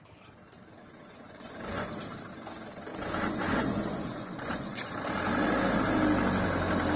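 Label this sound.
truck engine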